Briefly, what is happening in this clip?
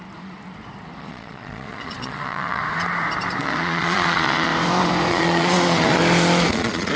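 Subaru WRX STI rally car's boxer engine at full throttle on a gravel stage, its pitch rising and dropping again and again through gear changes as it approaches and passes.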